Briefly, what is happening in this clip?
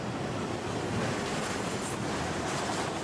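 Freight train of autorack cars rolling past close by: a loud, steady rumble of steel wheels on rail with a rapid clickety-clack of wheels over the rail joints.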